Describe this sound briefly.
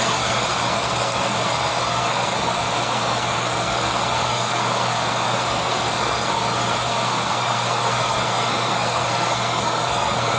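Deebot T8+ self-empty station's suction motor running loud and steady as it sucks Nerds candy out of the robot's dustbin.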